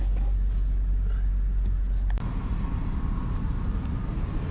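Pickup truck's engine running, heard from inside the cab as a steady low hum. About halfway through it switches abruptly to the truck on the move, with a rougher rumble of engine and road noise.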